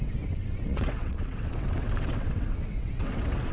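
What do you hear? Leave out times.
Mountain bike riding fast down a dirt trail: a steady rumble of wind on the microphone and tyres rolling on packed dirt, with scattered short knocks and rattles from the bike over bumps and landings.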